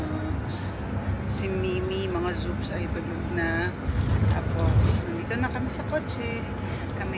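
A car's cabin road noise: a steady low rumble from inside a moving car, swelling briefly about four and a half seconds in, with a woman's voice speaking over it.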